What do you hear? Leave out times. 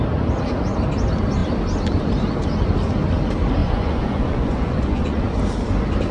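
Steady low rush of a rain-swollen urban stream running high and fast.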